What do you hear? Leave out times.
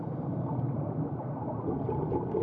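Underwater ambience of surging water over a kelp reef, a steady low rush with a few faint clicks.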